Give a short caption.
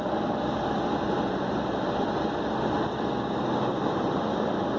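Rooftop air-cooled chiller and AC units running.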